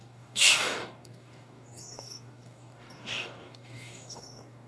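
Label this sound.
breathing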